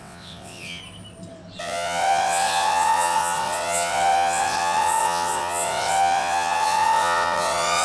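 A few short bird chirps over a quiet background. About one and a half seconds in, a loud wailing siren-like tone starts, rising and falling in repeated sweeps, and near the end it glides steadily upward.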